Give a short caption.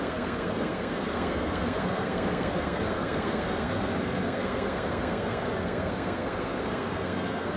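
Steady rush of ocean surf and wind, an even noise with no distinct breaks or claps.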